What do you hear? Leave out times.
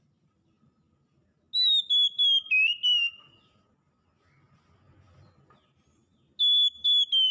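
Oriental magpie-robin singing.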